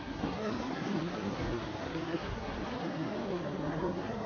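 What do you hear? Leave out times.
Whitewater rapids of a class II–III river rushing close around a kayak as it runs them, with splashes from paddle strokes.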